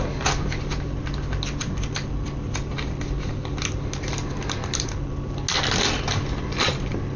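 Small clear plastic bag crinkling and crackling as it is handled and opened. Light crackles run throughout, with a louder burst of crinkling about five and a half seconds in and another just after seven.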